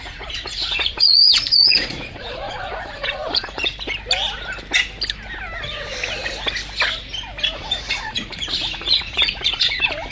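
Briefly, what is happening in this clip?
Birds chirping and calling in a pheasant aviary: many short chirps.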